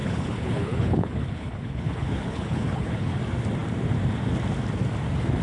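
Wind buffeting the microphone in a steady low rumble, over the wash of waves around a sailboat.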